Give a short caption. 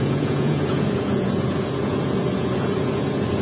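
Heavy diesel engines of a tracked excavator and a logging truck running steadily.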